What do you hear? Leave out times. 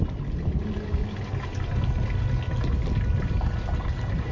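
Harbour water lapping and trickling against moored boat hulls, over a steady low rumble.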